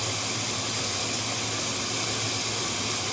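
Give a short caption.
Submerged arc welding rig running: a steady, even rushing noise from the flux recovery vacuum drawing up flux behind the weld, over a constant low hum.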